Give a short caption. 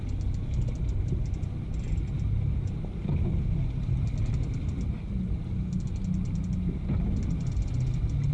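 Steady low rumble of the fishing boat's engines running, with runs of rapid ticking from the big-game reel as its handle is cranked to gain line on a hooked blue marlin. There are a few knocks.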